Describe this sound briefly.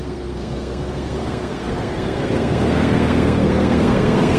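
A Ford Ranger 4WD ute driving past on a wet gravel track.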